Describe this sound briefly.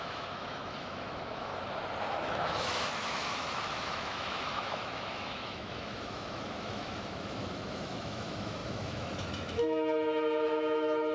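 CN diesel freight locomotive sounding its multi-chime air horn for a level crossing as it approaches: two long blasts of a steady chord.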